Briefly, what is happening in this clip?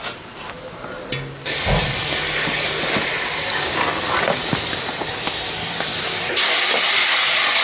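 Garden hose with a spray nozzle running water into a plastic basin of plums.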